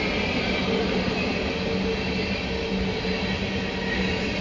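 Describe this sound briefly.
BNSF coal train rolling past, a steady, unbroken rumble of steel wheels on rail with a low hum running through it.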